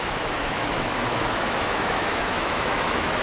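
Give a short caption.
Steady rush of flowing water, an even unbroken wash of noise.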